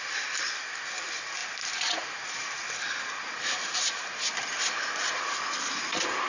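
Wooden poles being lifted out of a log bed frame and handled with gloved hands: light rustling with scattered wooden knocks, and a sharper double knock about six seconds in.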